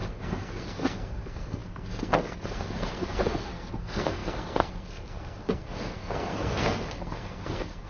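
Canvas rain cover of a truck being unfastened and pulled back: irregular rustling and scraping swishes, about one a second.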